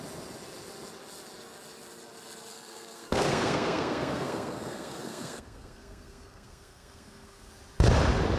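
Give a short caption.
Ceremonial artillery gun salute.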